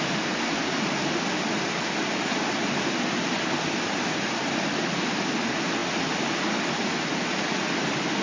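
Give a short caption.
Water from a small man-made waterfall rushing steadily down a rocky channel, an even, unbroken splashing hiss.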